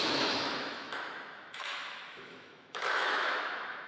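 Table tennis ball and bat knocks in a reverberant hall: four sharp clacks, each ringing on in an echoing tail, the loudest at the start and about three seconds in.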